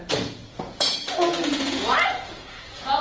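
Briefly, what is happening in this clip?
Students talking in a classroom.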